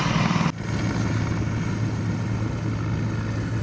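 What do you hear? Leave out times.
Helicopter running close by, a loud, steady rush of rotor and engine noise.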